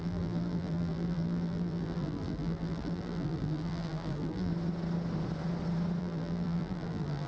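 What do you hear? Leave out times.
Blade quadcopter's electric motors and propellers running with a steady hum that wavers slightly in pitch, heard from the GoPro on the drone, with wind rushing over the microphone.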